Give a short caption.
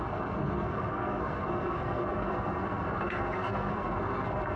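Fish in coconut-milk gravy simmering in a nonstick pan: a steady bubbling hiss.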